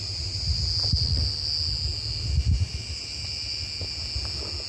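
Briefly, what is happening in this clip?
Steady, high-pitched drone of a chorus of insects.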